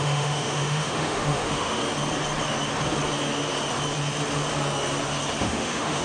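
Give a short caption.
Dyson DC15 The Ball upright bagless vacuum cleaner running steadily on carpet: a high whine over rushing air, with a low hum that fades and comes back several times as it is pushed about.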